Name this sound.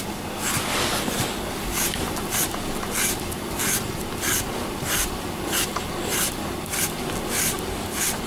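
pet brush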